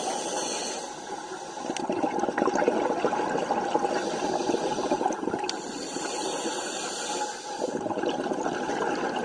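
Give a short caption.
Underwater scuba breathing through a regulator.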